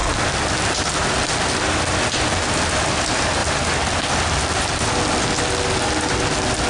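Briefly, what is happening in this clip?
Steady thunderstorm rain pouring onto pavement, driveways and lawns, with a few sharp ticks scattered through it.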